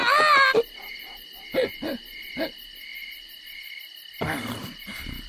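A short, loud hoot-like cry with a strongly wavering, warbling pitch, lasting under a second. It is followed by quieter scattered short sounds over a faint steady high tone, with a brief rushing noise a little past the middle.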